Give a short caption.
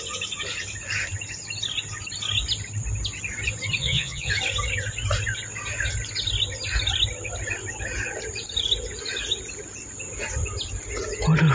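Birds chirping and calling here and there over a steady high-pitched insect drone.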